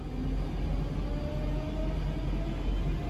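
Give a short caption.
Interior sound of a Moscow metro 81-740/741 articulated train running.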